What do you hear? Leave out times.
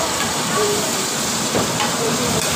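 Minced kebab meat sizzling on a large flat griddle, a faint steady hiss, with a few sharp clicks.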